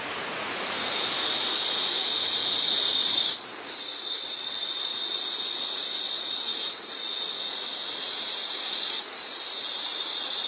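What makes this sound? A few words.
animal call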